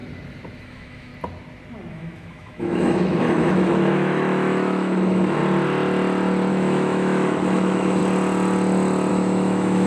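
Construction work in the building: a loud, steady machine noise starts suddenly about three seconds in and runs on without a break.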